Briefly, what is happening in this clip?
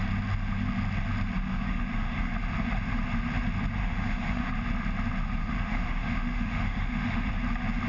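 Flex-wing microlight trike's engine and pusher propeller running at a steady cruise setting, a constant drone with air noise and no change in pitch.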